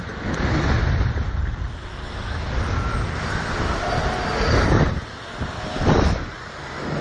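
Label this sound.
wind noise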